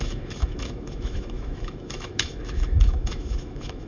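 A deck of tarot cards being shuffled by hand: a run of soft, irregular card clicks, with one sharper snap about two and a half seconds in.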